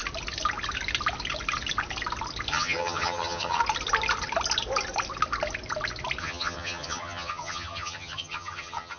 Lithuania, Utena, evening at the dripping tube
dripping tube in the fields, hungry cow, tractors and towns hum in the distance
8 November 2011